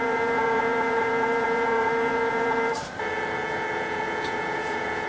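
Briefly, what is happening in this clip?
Stepper motors of a homemade EggBot-style egg-painting robot, driven by an Arduino with a CNC Shield, running as a steady whine of several fixed pitches.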